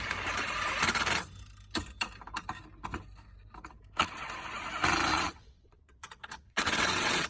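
Cordless impact driver run in three loud bursts, driving the golf cart controller bracket's bolts tight, with short clicks of handling between the bursts.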